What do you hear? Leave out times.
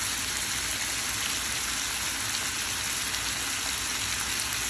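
A steady hiss that keeps the same level throughout.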